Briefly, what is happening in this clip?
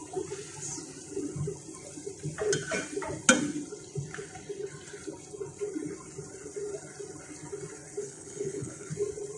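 Chicken and vegetable stir-fry sizzling in a deep frying pan: a steady hiss sets in as the glass lid is lifted off.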